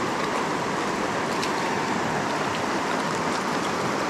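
Steady rush of fast-flowing river current, with a few faint clicks on top.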